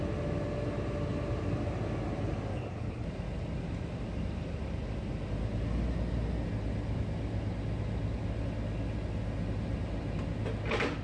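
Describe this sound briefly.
Scania P380 truck's diesel engine running steadily while its hydraulic pump whines, working the hooklift arm.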